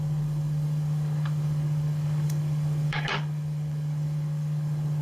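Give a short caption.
A steady low hum.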